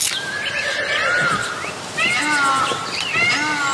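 A brief noisy burst right at the start, then a series of short, wavering animal calls, one every half second or so, over outdoor ambience.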